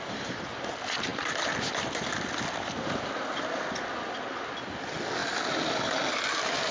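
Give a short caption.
Skateboard wheels rolling on concrete.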